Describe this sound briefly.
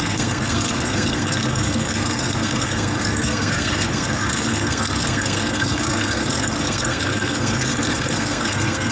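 Steady rushing background noise, like running water, unchanging throughout.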